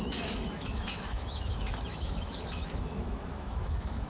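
Hoofbeats of a ridden Standardbred gelding, a dull uneven thudding with a low rumble, and a bird chirping faintly about four seconds in.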